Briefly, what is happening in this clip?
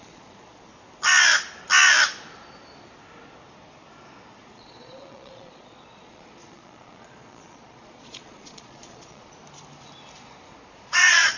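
A crow cawing.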